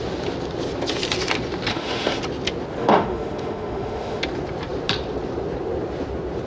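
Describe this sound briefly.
Clay poker chips clicking together as they are handled and stacked on a felt table.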